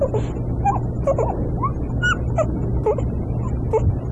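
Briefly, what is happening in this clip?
Young puppies whimpering: a string of short, high squeaks and whines.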